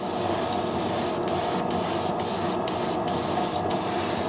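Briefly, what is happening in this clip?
Airbrush spraying paint onto small model parts.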